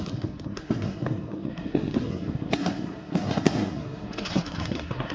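Many fireworks going off across the neighbourhood at once: a continuous background of distant booms and crackling, with a dozen or so sharper, nearer bangs and pops at irregular moments.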